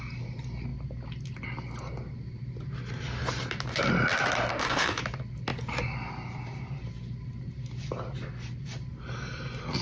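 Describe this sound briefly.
A man's sharp breaths, sniffs and gasps through a hot-pepper burn, his nose running. They come in about half a dozen short bursts with quiet gaps between, over a steady low hum.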